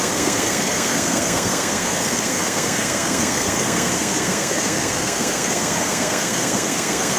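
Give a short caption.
Muddy floodwater rushing over gravel and dirt in shallow runoff channels: a steady, churning rush of fast-moving water.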